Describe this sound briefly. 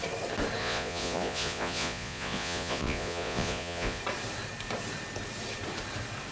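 Hands kneading and pressing a ball of cookie dough on a wooden tabletop: soft repeated rubbing and brushing.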